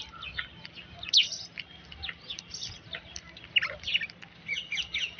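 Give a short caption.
A mixed flock of rose-ringed parakeets and house sparrows calling while feeding.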